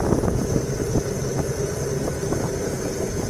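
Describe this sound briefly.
Wind rushing over a bike-mounted camera's microphone and road bike tyres humming on the asphalt, growing steadily louder as the bike picks up speed downhill.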